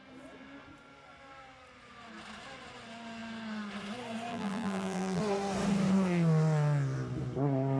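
Rally car approaching flat out, its engine growing steadily louder, the note climbing and dipping with each gear change. Near the end the pitch drops sharply as the driver lifts off, then rises again.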